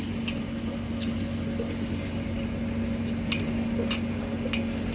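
About half a dozen light clicks and taps from metal parts of a chain link fence machine being handled and adjusted, scattered over a steady low hum.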